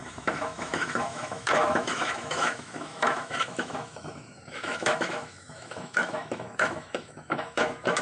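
A steel ladle scraping and knocking against a kadai while stirring and frying a thick masala paste, with irregular scrapes and taps.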